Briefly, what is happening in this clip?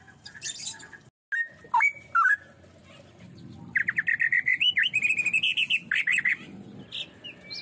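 Caged songbirds chirping and singing across several short clips.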